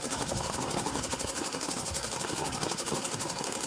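Paintball markers firing in rapid, continuous strings, many shots a second without a pause.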